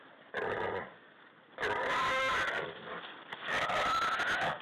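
Wild hog squealing: three loud, harsh squeals about a second long each, roughly two seconds apart.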